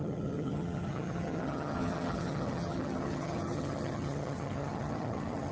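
A motor vehicle engine hums steadily over a constant rushing noise, the hum fading over the last second or two.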